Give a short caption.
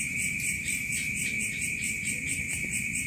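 Steady chorus of night insects, a continuous high trill, over a low background rumble, with a few scattered sharp clicks.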